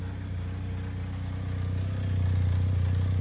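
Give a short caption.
Benelli 502C's 500 cc parallel-twin engine idling steadily through a MIVV de-cat exhaust.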